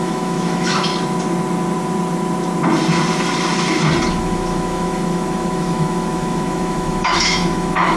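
Dishes and pots handled in a kitchen sink: a short rustle of clatter a few seconds in, then two sharp clinks near the end, over a steady hum.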